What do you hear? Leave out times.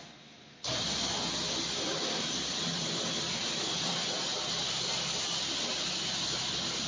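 Pressure washer running and spraying a jet of water onto a window air conditioner's coils and chassis: a steady hiss of spray over the pump's hum. The spray cuts out briefly a few times.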